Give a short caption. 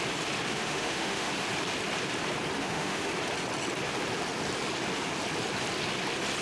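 Steady rushing of a stream. A few short crisp crunches sound over it as a knife cuts through crusty grilled bread rolls and steak on a stone.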